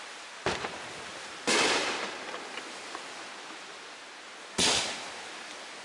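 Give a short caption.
Aerial fireworks bursting overhead.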